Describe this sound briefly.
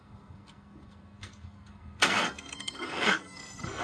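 A few faint knocks.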